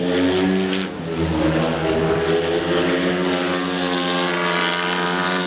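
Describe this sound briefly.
Speedway bike's single-cylinder engine lapping a shale track, loud throughout. Its note rises and falls again and again as the rider shuts off into the bends and opens up out of them.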